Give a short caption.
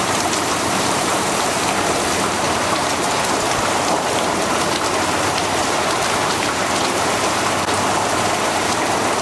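Hurricane-force wind driving heavy rain, a steady loud hiss of rain and spray with no letup.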